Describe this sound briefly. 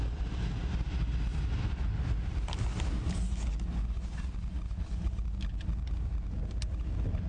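Steady low rumble of a car's engine heard from inside the cabin.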